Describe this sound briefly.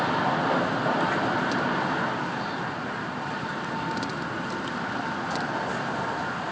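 Running noise inside a 700 Series Shinkansen car at speed in a tunnel.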